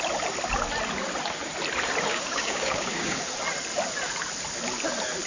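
Shallow river water running over a riffle, a steady burble and trickle of moving current.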